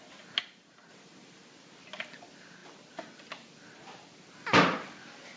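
Wall toggle light switches being flipped by a small child's hand, giving several sharp clicks spread out with pauses between, and one louder, longer noise about three-quarters of the way through.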